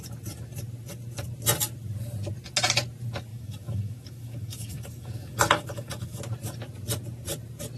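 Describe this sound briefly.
Scattered small clicks and taps of a screwdriver working the set screws of amp control knobs and the plastic knobs being set down on a wooden bench, over a steady low hum.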